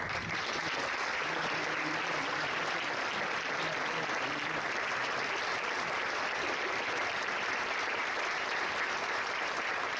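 Audience applauding: steady, dense clapping that cuts off suddenly near the end.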